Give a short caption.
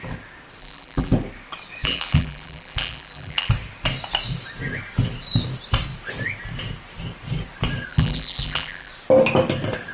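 Birds chirping and singing from a nature-sound background track, over the knocks and low rumble of a wooden rolling pin rolling out pizza dough on a floured worktop.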